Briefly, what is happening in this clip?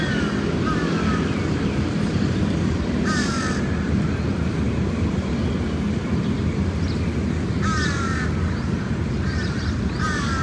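Crows cawing repeatedly, short calls coming in twos and threes, over a steady low rumble.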